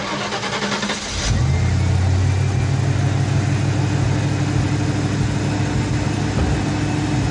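Ford small-block V8 cranking on the starter to fill the freshly installed Edelbrock AVS2 carburetor with fuel, catching after about a second and a half and then running steadily at idle.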